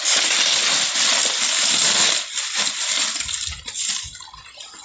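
Clear plastic bag crinkling and rustling as it is handled, loudest for about the first two and a half seconds. After that comes softer rustling with a few dull bumps.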